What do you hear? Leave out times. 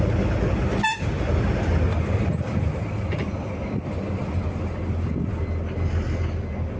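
Diesel engine of an Ashok Leyland BS-6 bus running under way with steady road noise, its note shifting a few times.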